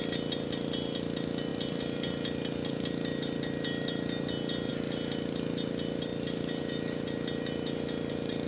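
Steady low engine drone, as of an idling engine, with rapid high-pitched ticking layered over it.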